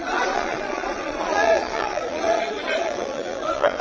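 A crowd of men talking and shouting over one another, with one short, sharp louder sound just before the end.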